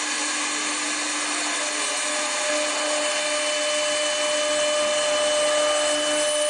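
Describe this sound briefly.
Double-knife CNC wood lathe turning a wooden spindle while its air-cooled engraving spindle cuts a spiral twist into it: a steady machine whine with several held tones over rough wood-cutting noise.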